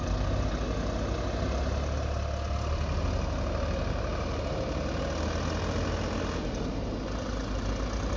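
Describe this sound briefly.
Diesel engines of a JCB backhoe loader and a farm tractor running, a steady low engine drone that shifts and dips briefly a few times.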